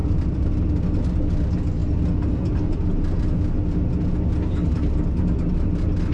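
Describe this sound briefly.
Takeuchi excavator's diesel engine running steadily, heard from inside the cab as a dense, even hum.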